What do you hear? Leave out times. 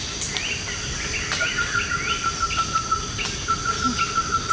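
Forest ambience of insects and birds: a steady high-pitched insect drone under scattered bird chirps.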